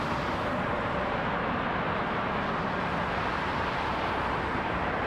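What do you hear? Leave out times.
Boeing 747-400 freighter's four jet engines running steadily on final approach, with landing gear down.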